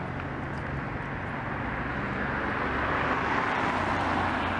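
A small car drives past close by, its tyre and engine noise swelling to a peak about two and a half to three and a half seconds in.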